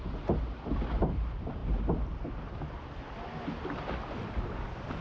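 Water rushing and splashing around a log flume boat as it floats down the channel, choppier in the first couple of seconds and then settling.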